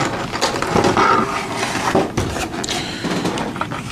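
Clear plastic packaging of a trading-card collection box being handled: a few sharp clicks and knocks over light rustling of plastic.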